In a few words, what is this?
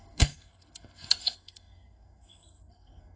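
desoldering pump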